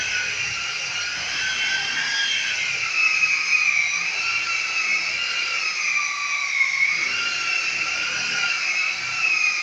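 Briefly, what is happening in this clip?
Corded electric polisher with a round pad running against a plastered wall, polishing a burnished-cement finish. The motor gives a steady high whine whose pitch drifts slowly up and down as the pad is pressed and moved.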